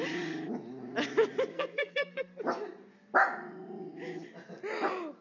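Young West Highland white terrier alert-barking at a cat outside: a low growl at first, then a quick run of short, high barks at about five a second, then several single sharp barks.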